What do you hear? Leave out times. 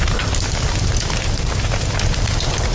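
Fire burning with a steady low rumble and scattered sharp crackles and pops.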